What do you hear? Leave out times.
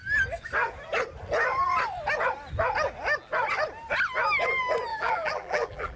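Many dogs barking at once in quick, overlapping calls, with high, wavering yelps among them.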